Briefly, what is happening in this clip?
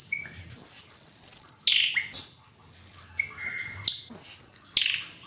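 A flock of cucak keling (Asian glossy starlings) calling.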